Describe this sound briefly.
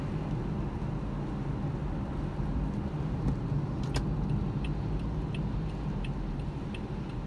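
Car cabin.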